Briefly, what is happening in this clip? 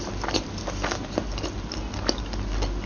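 A person chewing a manti dumpling with the mouth closed, making many short, irregular mouth clicks.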